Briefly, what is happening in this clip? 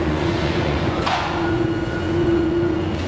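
1996 Kawasaki GPZ1100's inline-four engine idling steadily, with a constant hum over the low rumble.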